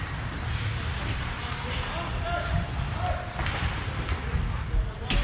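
Voices calling out over the steady, echoing noise of an indoor ice hockey rink during play, with a sharp knock near the end.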